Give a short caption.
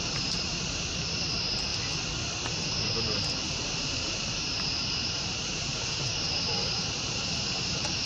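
Steady high-pitched chorus of insects.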